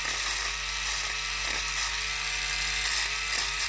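Battery-powered electric nail file running with a steady small-motor hum, its pitch dipping briefly a few times.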